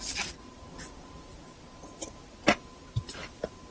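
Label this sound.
paper towel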